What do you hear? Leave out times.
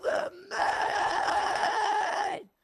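A woman's extreme-vocal scream on a held high note, a hybrid of false-cord and fry scream with a bright tone, narrowed throat and a little air.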